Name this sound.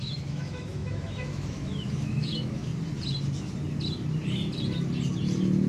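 birds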